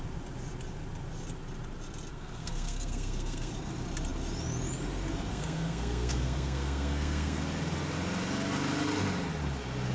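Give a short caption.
Isuzu KB300's 3.0-litre four-cylinder turbo-diesel engine and stock exhaust under way, heard from beneath the truck. The engine note climbs and drops back several times as it accelerates and changes gear, with a faint high whistle rising with the revs.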